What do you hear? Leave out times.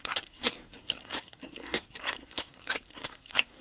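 Close-miked mouth sounds of someone chewing food with a crunch.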